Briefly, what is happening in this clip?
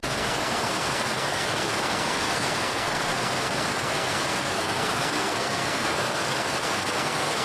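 Waterfall: water cascading down rock steps in a constant, loud rush with no breaks.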